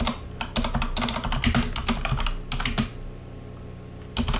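Computer keyboard typing: a quick run of key clicks, a pause of about a second and a half, then more keystrokes near the end.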